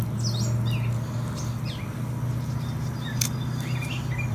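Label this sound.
bird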